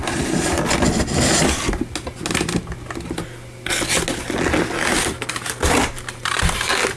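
A cardboard product box being opened by hand: the flaps and card scrape and rustle and plastic packaging crinkles in irregular spurts, with one sharp knock near the end.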